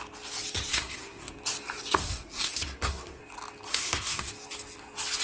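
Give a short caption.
Pages of a printed photo book being turned by hand.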